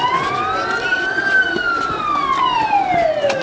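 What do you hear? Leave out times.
Emergency vehicle siren in a slow wail.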